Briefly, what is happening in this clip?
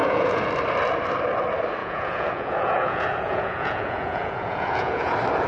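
Jet noise of a Lockheed Martin F-22 Raptor's twin Pratt & Whitney F119 turbofans as it flies past.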